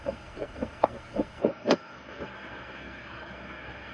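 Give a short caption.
Small clicks and taps of hands working a rubber fuel line and its retainer clip onto a motorcycle fuel petcock.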